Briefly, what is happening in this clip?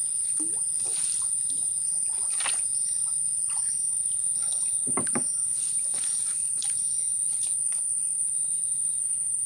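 Wooden canoe and a gill net being paid out into a lake: scattered knocks on the hull and water sloshing.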